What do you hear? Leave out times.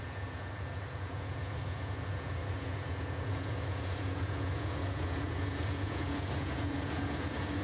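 Diesel freight locomotives approaching under power as the train gets under way, their engines' low drone growing steadily louder as they near.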